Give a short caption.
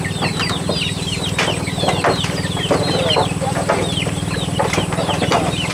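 A dense chorus of many small birds chirping, each call a short high note that falls quickly in pitch, over a steady low hum.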